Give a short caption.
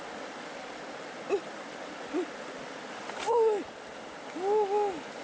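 Steady rush of flowing stream water, with repeated short hooting calls that rise and fall in pitch, some brief and some longer, and a couple of sharp clicks.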